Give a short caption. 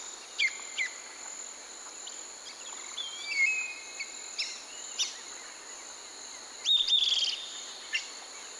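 Tropical forest ambience: a loud insect chorus with a steady pulsing high trill.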